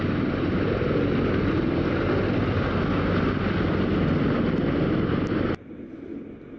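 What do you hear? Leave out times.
CH-53 heavy-lift helicopter hovering close by with a vehicle slung beneath it.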